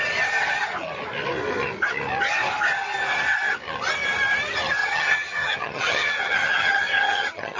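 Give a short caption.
A feral hog squealing in distress as it is seized and held by an American alligator in the water.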